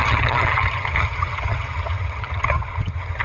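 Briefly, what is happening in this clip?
Ocean whitewater splashing and churning over a waterproof action camera at water level as a surfer paddles through breaking waves, with a steady low rumble underneath.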